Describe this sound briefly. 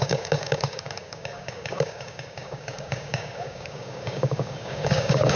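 Paintball markers firing, a long series of short popping shots, some in quick strings.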